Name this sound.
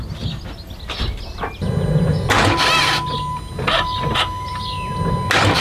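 starter motor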